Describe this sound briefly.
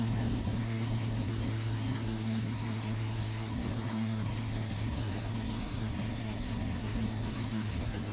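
Outboard motor running steadily under load while towing a rider, a constant low hum over the rush of the wake.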